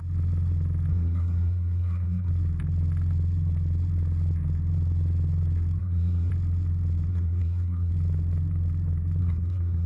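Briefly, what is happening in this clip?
Jet ski engine idling with a steady low drone.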